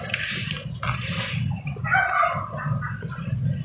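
Garden soil rustling softly as it is scooped and packed into small plastic cups, with a brief faint animal call a little past halfway.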